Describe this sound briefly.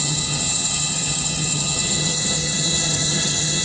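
Small ultrasonic cleaner running with a small pump circulating water through its tank: a steady electrical hum with several fixed high tones.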